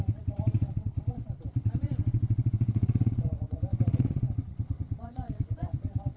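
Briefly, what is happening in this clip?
Small motorcycle engine growing louder as it draws up.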